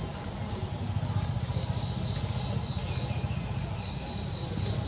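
Outdoor background ambience: a steady high-pitched insect drone over a low, continuous rumble.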